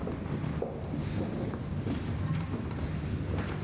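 Steady low rumble on the microphone, with scattered soft knocks and shuffling footsteps on a stone floor as a reader walks up to the lectern.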